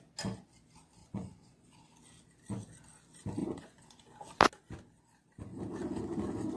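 Wire whisk stirring a thin banana-and-milk mixture in a glass bowl: irregular taps and clinks of the wires against the glass about once a second, the sharpest just before four and a half seconds in, then a steady swishing, rubbing sound from about five and a half seconds in.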